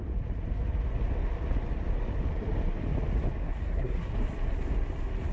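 Steady low rumble of wind buffeting the microphone during a mountain bike ride, with a short louder rush of noise near the end.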